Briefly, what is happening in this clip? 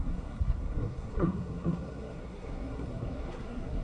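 A John Deere 350G excavator's diesel engine running, with the hydraulic pump's whine shifting in pitch as the boom and bucket are worked up and down.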